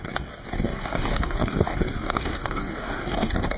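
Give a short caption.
Mountain bike rolling down a loose, rocky gravel trail: continuous crunching of tyres over stones with many small knocks from the bike, and wind buffeting the microphone.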